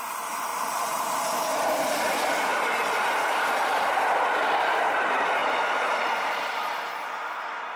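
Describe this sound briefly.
A Rhaetian Railway metre-gauge train hauled by a Ge 4/4 I electric locomotive passing close by.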